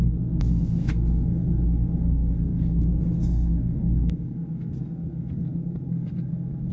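A steady low mechanical hum with a few faint clicks. The deepest part of the hum drops away about three and a half seconds in and comes back near the end.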